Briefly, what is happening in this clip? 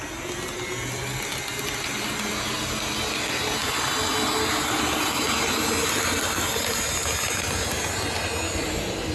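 HO-scale model train running on sectional plastic-roadbed track: the motor whirs and the wheels clatter over the rail joints.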